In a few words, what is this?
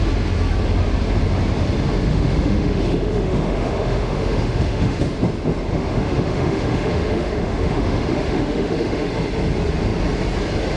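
passenger train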